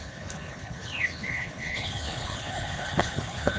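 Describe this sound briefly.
Small birds chirping over and over.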